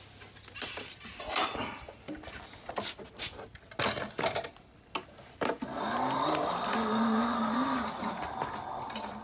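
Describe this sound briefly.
Several knocks and clicks of the Razor E200 electric scooter being handled.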